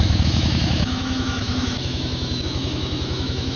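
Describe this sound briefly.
An engine running loud and steady close by, with a low pulsing beat and a steady hum.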